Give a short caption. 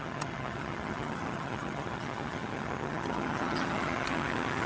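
Steady road traffic noise of a city street.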